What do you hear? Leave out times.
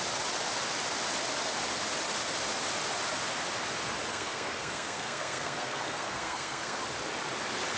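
Sea surf breaking and washing up a flat sandy beach.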